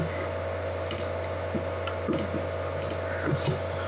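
A handful of separate computer keyboard and mouse clicks, spaced about half a second to a second apart, over a steady low hum.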